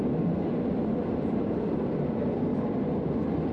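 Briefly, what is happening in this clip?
Lisbon Metro ML90 train running at speed through a tunnel, heard from inside the car: a loud, steady rumble of wheels on rails and traction motors, with a few faint clicks.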